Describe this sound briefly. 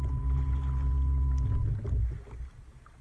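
A motor on the raft humming steadily at one unchanging pitch.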